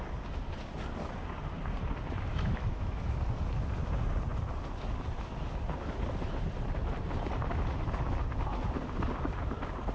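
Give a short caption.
Wind buffeting an action camera's microphone on a fast mountain-bike descent, a steady low rumble mixed with the tyres rolling over a dirt and leaf-litter trail. A few sharp clicks and knocks from the bike cut through.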